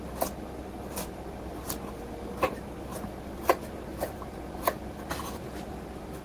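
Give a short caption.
Kitchen knife chopping food on a wooden cutting board.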